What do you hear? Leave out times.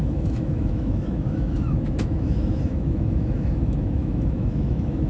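Airliner cabin noise during the descent to land: the engines and rushing air make a loud, steady low rumble with a faint even hum, heard from inside the cabin.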